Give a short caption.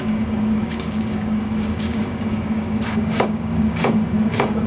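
Steady low hum of kitchen equipment throughout.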